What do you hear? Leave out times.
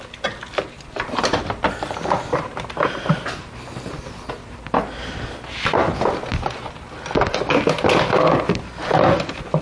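Irregular plastic knocks and thunks as a Nissan Versa's air filter housing is pressed down into place and its rubber intake tube is moved about.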